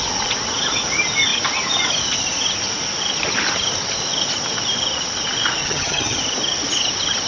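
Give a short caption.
A steady chorus of insects buzzing and chirping in the riverside bush.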